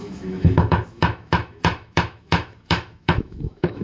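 Metal pelmeni mold being knocked down repeatedly to shake the finished dumplings out: about ten sharp knocks, roughly three a second, starting about a second in.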